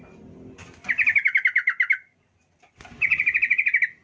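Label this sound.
bulbul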